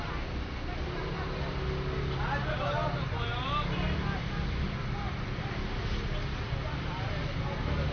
Xinxing Rd., Banqiao Dist., New Taipei City - Walking through the traditional market
Walking in the traditional market
Sony PCM D50+ Soundman OKM II